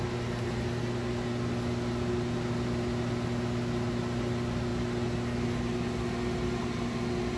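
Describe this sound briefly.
Steady electric hum of reef-aquarium pumps and filtration equipment: a low drone with a constant hiss over it.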